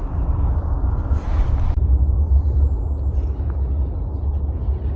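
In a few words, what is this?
ambience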